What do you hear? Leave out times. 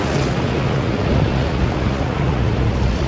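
Steady low drone of a motor yacht's engines at slow cruise, mixed with the rush of its bow wave and choppy inlet water. Wind buffets the microphone.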